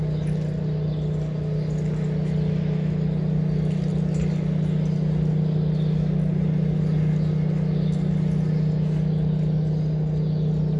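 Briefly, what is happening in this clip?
A steady low mechanical hum at one unchanging pitch, with faint scattered ticks over it.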